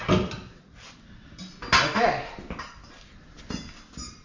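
Steel roll-bar tubing clanking and knocking as it is handled and moved, with a few sharp metal knocks.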